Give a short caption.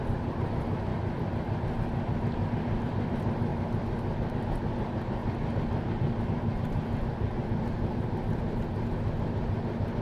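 Moving passenger train heard from on board: a steady rumble and rattle of the coach running on the track, even throughout.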